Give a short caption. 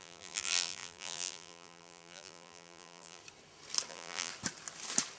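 Dry paper birch bark crinkling and crackling, with irregular scrapes and light clicks, as a baked bun is turned over and handled on it with a knife and a split-stick holder.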